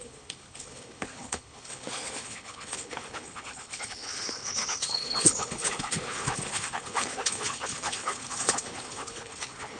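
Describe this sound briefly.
A dog panting.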